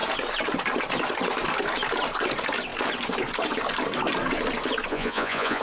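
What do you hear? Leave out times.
Chickens clucking.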